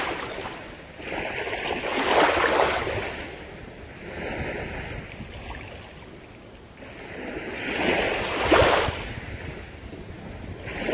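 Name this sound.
waves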